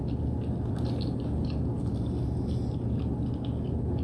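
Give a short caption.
Close-miked chewing of a mouthful of beef burrito: small, irregular wet mouth clicks over a steady low background hum.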